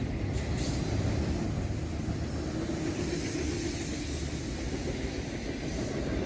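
Freight cars of a mixed freight train rolling past at speed, about 45 to 50 mph: a steady noise of steel wheels on the rails, growing slightly louder near the end.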